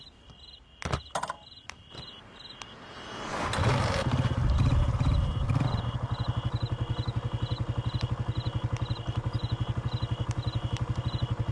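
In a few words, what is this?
scooter engine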